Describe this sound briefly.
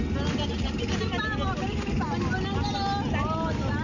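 Several people's voices calling out over the water, many short rising and falling calls throughout, over a steady loud low rumble.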